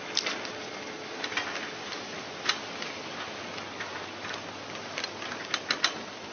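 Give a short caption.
Red plastic shopping cart rattling as it is pushed through a supermarket aisle, giving irregular sharp clicks.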